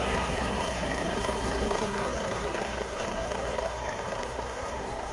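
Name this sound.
truck engine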